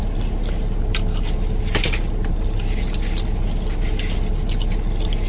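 Steady low mechanical hum inside a car cabin, with a few short clicks and rustles as a burger in its paper wrapper is handled and lifted.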